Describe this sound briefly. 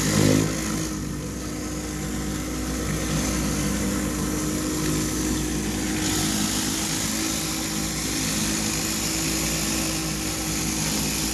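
Hot-water pressure washer at 4,000 PSI running steadily: an engine-driven pump's drone under the hiss of a flat rotary surface cleaner spraying over concrete. The hiss rises and falls as the cleaner is moved.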